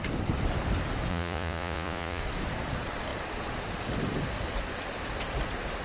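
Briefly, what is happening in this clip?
Rushing water of the Garona, a Pyrenean mountain river, flowing steadily close by, with a few short low rumbles.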